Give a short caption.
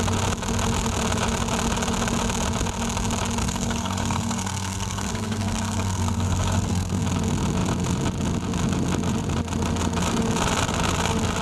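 RC Logger NovaX 350 quadcopter's electric motors and propellers whirring steadily in flight, picked up by a camera mounted on the drone itself. The pitch shifts slightly a couple of times as the throttle changes.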